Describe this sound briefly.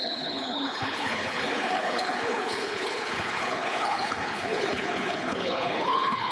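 Basketball bouncing on a hardwood gym floor in a large gymnasium, over indistinct voices of players and spectators.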